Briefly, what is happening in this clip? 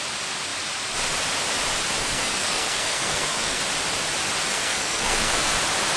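Tall waterfall rushing down a rock face: a steady hiss of falling water that grows louder and fuller.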